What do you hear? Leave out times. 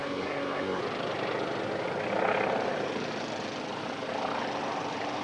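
Steady drone of a distant aircraft engine over an even background hiss, starting abruptly and holding level throughout.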